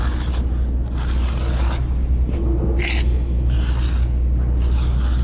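A plastic spatula scraping a thick sand-and-resin spall repair mix along a concrete floor joint to strike it off level, in about five separate strokes.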